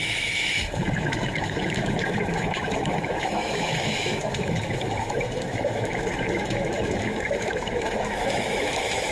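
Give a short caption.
Scuba regulator breathing heard underwater.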